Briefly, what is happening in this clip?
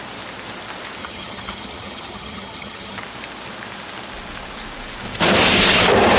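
Steady rain falling.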